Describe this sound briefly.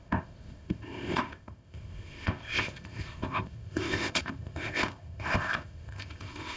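Kitchen knife chopping onion and broccoli on a cutting board: irregular sharp knocks of the blade hitting the board, some in quick runs, between softer slicing and scraping strokes.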